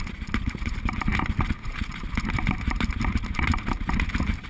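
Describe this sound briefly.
Mountain bike riding fast down a rough dirt singletrack: a steady rumble of tyres on the trail with frequent irregular knocks and rattles from the bike over bumps, and wind buffeting the action camera's microphone.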